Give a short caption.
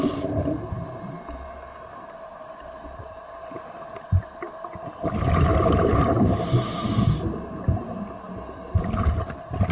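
A diver's breathing through a scuba regulator, heard underwater.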